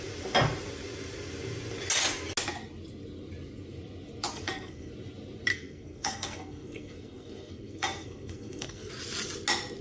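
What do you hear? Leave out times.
Porcelain soup spoon and ceramic bowls clinking as soup is spooned into a small bowl: scattered light clinks.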